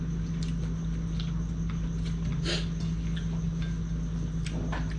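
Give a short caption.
A steady low hum, with faint scattered clicks and taps of eating off ceramic dinner plates.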